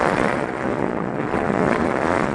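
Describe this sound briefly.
Skis carving down a groomed slope.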